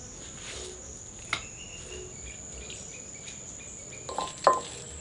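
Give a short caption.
Insects shrilling in one steady high-pitched drone, with a few faint clicks and taps.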